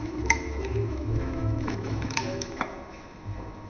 foodgallery-convivio 2
opening a wine bottle
#foodgallery
MAR, Italia